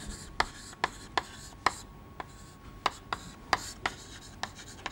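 Chalk writing on a chalkboard: a run of short, sharp taps and scratches, about two a second, as letters are chalked onto the board.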